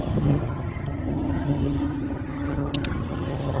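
Airplane flying overhead: a steady drone with a low hum running through it.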